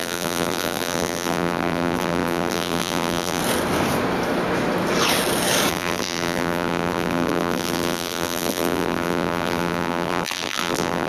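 White athletic tape being pulled off the roll and wrapped around a wrist: a series of short, scratchy rips, with a sharper, louder rip near the end.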